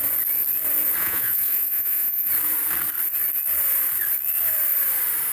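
Electric hand drill running, its 10.5 mm bit boring into the aluminium crankcase of a Honda TMX 155, drilling out a stripped stud-bolt hole so it can be re-tapped to 1/2 inch. Steady drilling that eases off near the end.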